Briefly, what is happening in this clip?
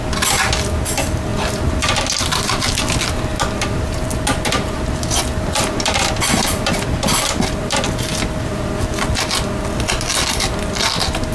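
Serrated grapefruit spoon scraping the seeds and stringy pulp out of a halved acorn squash: irregular quick scrapes and clicks, with a few louder knocks.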